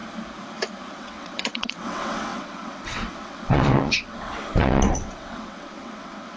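Two loud, dull thumps about a second apart, after a few faint clicks.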